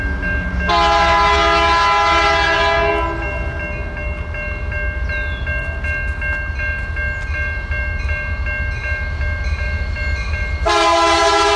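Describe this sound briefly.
Canadian National diesel locomotive's air horn sounding the long–long–short–long grade-crossing signal as the train approaches, over a steady low engine rumble.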